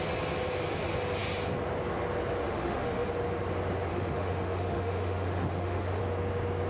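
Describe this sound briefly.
NJ Transit ALP-45DP dual-mode locomotive pulling in and standing at the platform, its diesel engine running with a steady low hum and a constant tone.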